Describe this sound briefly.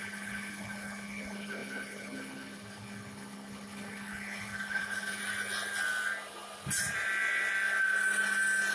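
CNC wood lathe cutting a spinning wooden spindle blank: a steady high-pitched motor whine over a low hum, with wood-cutting noise that swells and fades as the tool travels along the piece.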